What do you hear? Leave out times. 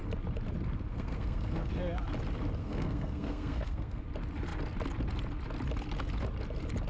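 Trek Remedy full-suspension mountain bike descending a rough dirt singletrack at speed: wind rushing over the camera microphone, with tyre noise and a constant run of clicks and rattles from the bike over the bumpy trail.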